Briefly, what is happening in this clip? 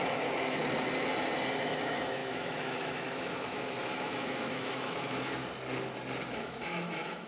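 Dake cold saw's carbide blade, fed with coolant, cutting through a metal exhaust tube: a steady, loud cutting noise over the saw motor's hum.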